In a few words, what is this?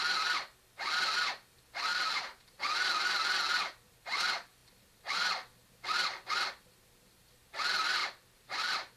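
sewing machine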